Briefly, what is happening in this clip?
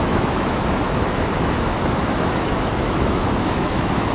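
Rain-swollen river churning through white-water rapids in a stone-walled channel: a loud, steady rush of water.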